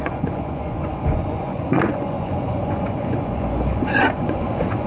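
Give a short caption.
Cleaver chopping a raw duck on a wooden cutting board.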